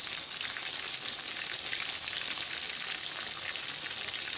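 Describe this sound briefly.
Chicken karaage deep-frying in hot oil: a loud, steady sizzle.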